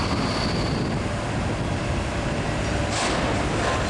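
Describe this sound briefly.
Loud, steady rumble of heavy vehicles and machinery.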